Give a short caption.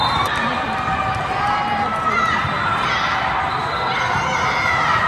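Indoor volleyball game in a large, echoing hall: a constant mix of player and spectator voices, with dull thuds of the ball being played and short high-pitched squeaks.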